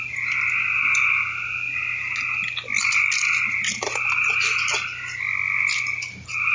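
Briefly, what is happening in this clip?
A faint night chorus of frogs calling in overlapping pulses throughout. Scattered sharp clicks and crunches come from a raccoon eating cereal, cookies and popcorn off a wooden table.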